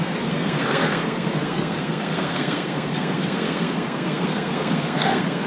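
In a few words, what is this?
room tone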